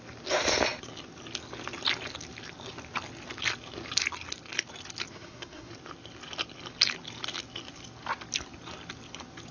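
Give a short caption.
Close-miked eating sounds: wet chewing and lip-smacking of stir-fried glass noodles (japchae).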